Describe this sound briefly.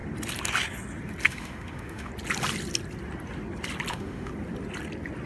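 Canvas sneakers squelching and sloshing through wet mud and puddles: irregular short, wet, sucking footsteps over a steady low rumble.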